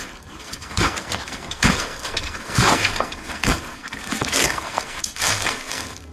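Foam packing wrap and a plastic bag rustling and crinkling as they are pulled off a boxed part by hand, with a sharp crackle about once a second.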